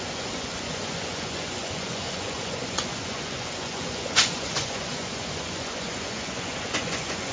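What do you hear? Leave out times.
Sharp, irregular knocks of a blade chopping bamboo, about a dozen strikes, some in quick runs of two or three, over a steady background hiss.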